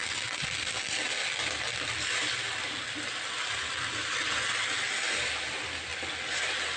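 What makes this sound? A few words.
frying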